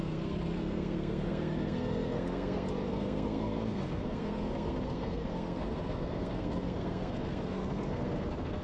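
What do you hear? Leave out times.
KTM Duke 200's single-cylinder engine running while the motorcycle rides along.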